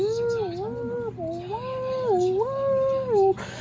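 A woman humming a wordless tune: a string of gliding notes that rise, hold and fall, stopping about three and a half seconds in.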